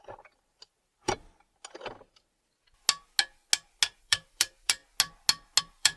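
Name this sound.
metal parts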